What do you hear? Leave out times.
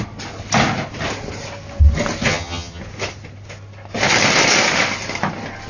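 Packaging being handled during an unboxing: scattered clicks, knocks and rustling.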